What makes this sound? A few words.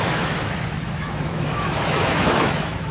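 waves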